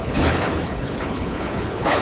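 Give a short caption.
Loaded freight cars of a train rolling past on the rails.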